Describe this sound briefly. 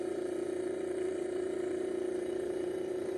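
MotoGP racing motorcycle engines running at a high, steady idle, a loud constant drone.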